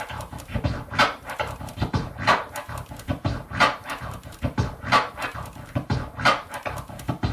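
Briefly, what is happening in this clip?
Vinyl record scratched on a turntable, repeating a hybrid scratch that uses a kick-and-snare drum sample.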